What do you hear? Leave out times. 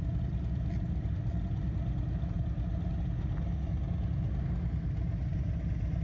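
Harley-Davidson V-twin engine running steadily at idle through Screamin' Eagle mufflers, a deep, even rumble.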